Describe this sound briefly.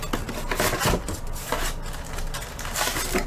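Cardboard box of trading cards being torn open and its foil-wrapped packs crinkling and rustling as they are pulled out and stacked, in irregular short crackles and taps.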